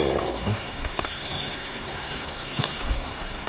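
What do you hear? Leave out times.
A steady high-pitched chorus of night insects.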